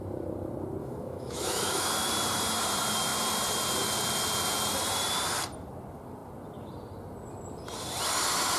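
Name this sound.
drill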